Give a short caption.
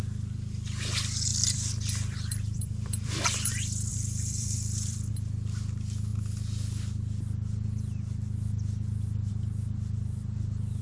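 Fly line swishing through the air and hissing through the rod guides as a 9 ft #8 fly rod is cast and the sinking line handled. There are several separate swishes.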